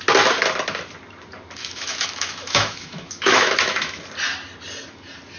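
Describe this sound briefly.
Water sloshing and splashing in a plastic tub as a person bobs for marbles with her mouth, with irregular knocks and clinks of marbles dropping into a bowl.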